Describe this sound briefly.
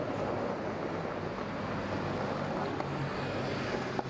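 Busy street traffic noise with wind rushing over the microphone while moving along the road and pavement.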